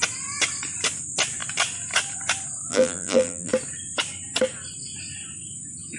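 A long knife chopping the rind off a jackfruit against a wooden log: about a dozen even strikes, roughly three a second, the last four louder with a woody knock, stopping a little before the end. A steady high-pitched insect drone runs underneath.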